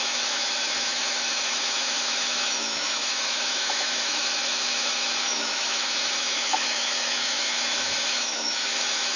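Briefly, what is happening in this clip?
Table saw running and cutting wood.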